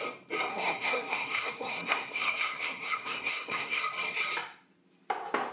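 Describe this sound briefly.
Hand file scraping back and forth on a square steel tube bracket, in three runs of quick strokes. Shorter metallic clinks and knocks from steel parts set down on the workbench come after.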